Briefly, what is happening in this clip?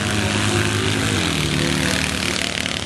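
Citroën 2CV cross racing cars' air-cooled flat-twin engines running hard on a dirt track, a continuous buzzing drone whose pitch rises and falls several times later on as the cars accelerate and lift off.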